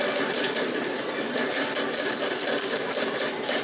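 Shopping cart rolling over a store floor, its wheels and wire frame rattling in a fast, uneven clatter that is picked up by a camera mounted on the cart.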